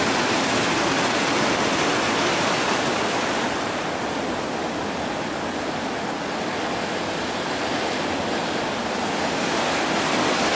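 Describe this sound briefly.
Ocean surf breaking and washing in.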